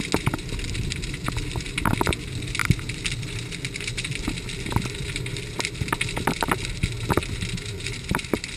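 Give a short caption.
Underwater ambience picked up by a camera in its waterproof housing.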